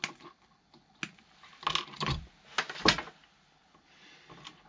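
Hard plastic RC chassis parts and a hex key being handled on a workbench: scattered clicks and knocks, with a clatter about two seconds in and a louder knock about three seconds in, then quieter handling.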